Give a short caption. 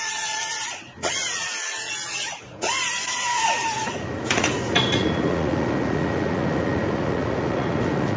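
Pneumatic right-angle die grinder with a sanding disc, run in about six short bursts, its whine rising and wavering as the disc bears on galvanized steel pipe to strip the zinc coating before welding.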